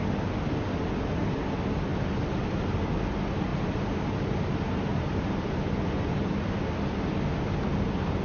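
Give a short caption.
Loud, steady din of cherry-processing machinery and conveyors, with a constant low hum.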